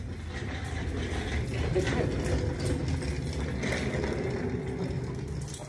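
Wheeled office chair's casters rolling across a hard floor as the chair is dragged along, a steady rolling rumble that is loudest in the middle and eases near the end.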